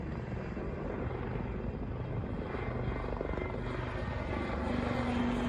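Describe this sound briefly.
Four AgustaWestland AW159 Wildcat helicopters flying past in formation: continuous rotor and engine noise with a steady low hum.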